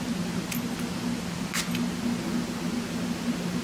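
A perfume spray atomizer spritzing once, a short faint hiss a little under two seconds in, with a fainter brief sound about a second earlier. Low steady room hum underneath.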